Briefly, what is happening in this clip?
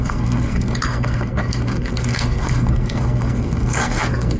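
A mail package being opened by hand: scattered crinkles and short tearing sounds of its packaging, with a few sharper clicks among them.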